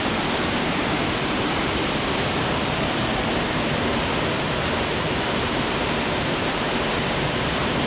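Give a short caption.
Steady rush of running water, even and unbroken.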